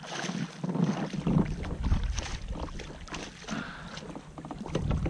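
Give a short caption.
Hooked smallmouth bass splashing and thrashing at the water's surface beside a kayak as it is reeled in, in irregular watery splashes.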